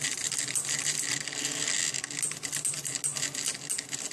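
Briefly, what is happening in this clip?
Homemade mini SCARA pen plotter writing: its small half-stepping stepper motors buzz and chatter as the arms move, with a rapid, irregular run of sharp clicks from the mechanism and the solenoid pen lifter raising and dropping the pen between strokes.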